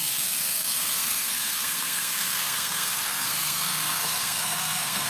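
Ground chili paste sizzling loudly in hot frying oil, a steady hiss with a few faint pops near the end.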